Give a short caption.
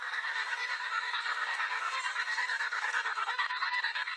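HO-scale model freight train running steadily on its track, with wheels rolling and the locomotive motor running, giving an even, unbroken noise.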